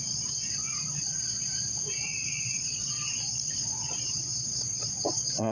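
Steady, high-pitched chorus of insects droning without a break. A man's voice begins near the end.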